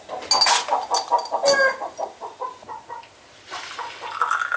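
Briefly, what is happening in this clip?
Chickens clucking.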